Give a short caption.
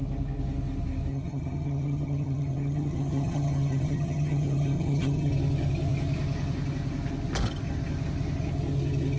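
Jeep CJ-7's 350 small-block Chevy V8 idling steadily.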